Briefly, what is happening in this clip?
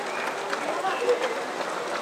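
Continuous shuffle of footsteps from a large field of runners passing on a wet tarmac road, with a steady murmur of voices from runners and onlookers mixed in.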